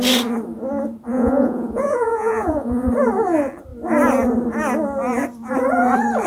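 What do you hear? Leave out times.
A newborn Bernese Mountain Dog puppy whining and crying in a string of short calls, many sliding down in pitch, as it fusses at being handled.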